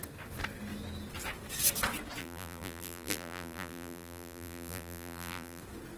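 Paper rustling and crinkling as a page of a hardcover book is turned by hand, loudest about one and a half seconds in, with scattered softer brushes and taps of fingers on the paper.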